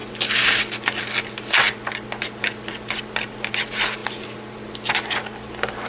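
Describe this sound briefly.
Paper rustling and crinkling as a cat paws at the pages of an open notebook.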